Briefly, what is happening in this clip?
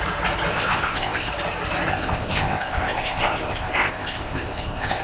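A heavy tow truck's engine running under a steady rushing hiss.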